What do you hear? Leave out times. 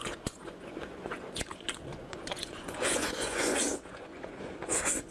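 Close-miked eating sounds from someone biting into and chewing pork knuckle and tearing it by hand: irregular sharp clicks and short moist bursts, with no steady rhythm.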